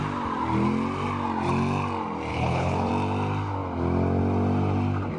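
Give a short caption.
Ford Mustang GT doing a burnout: the engine revs up and down over and over while the spinning rear tyres squeal against the pavement.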